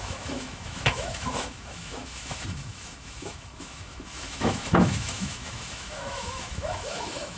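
A sheep and a goat jostling in a pen with wooden plank walls: a sharp knock about a second in and a loud thump about five seconds in. Faint animal calls come near the start and again near the end.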